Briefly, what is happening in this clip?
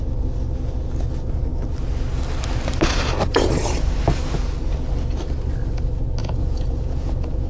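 Steady low hum inside a car cabin, with a few short clicks and scrapes of a spoon against a paper cup and quiet chewing.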